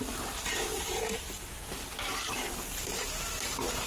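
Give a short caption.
Metal spoon stirring chopped vegetables in a steel pot, scraping and clinking irregularly against the pot, over a steady sizzle from the gas burner's heat.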